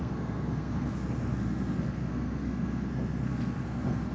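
A junk boat's engine running with a steady low drone, heard from inside a cabin.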